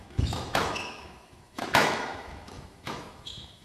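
Squash ball being struck back and forth in a rally: a series of sharp knocks from racket and wall, roughly half a second to a second apart, each ringing on in the glass-walled court, the loudest about two seconds in. Short high squeaks from the players' shoes on the court floor come between the hits.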